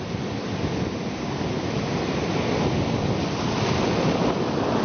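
Ocean surf breaking and washing up the beach at high tide, a steady rush of water that swells louder about three seconds in, with wind buffeting the microphone.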